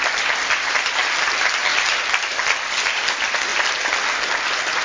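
Audience applauding: many people clapping at once in a dense, steady patter.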